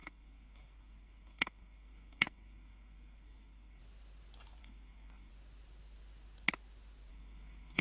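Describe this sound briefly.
Computer mouse clicking.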